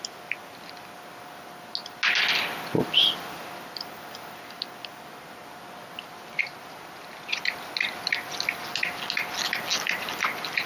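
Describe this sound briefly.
Hand screwdriver turning screws into the mounting clips of an underwater LED light.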